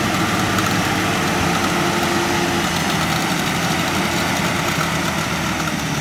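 Off-road 4x4's engine running steadily without revving as the vehicle crawls slowly through a muddy rut.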